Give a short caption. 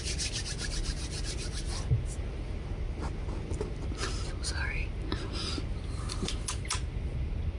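Close, quiet rubbing and handling noises.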